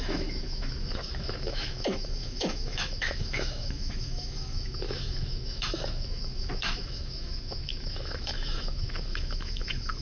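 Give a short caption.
Steady, high, finely pulsed insect trilling, like crickets, with scattered small clicks and wet taps of cucumber slices being handled in a bowl and eaten.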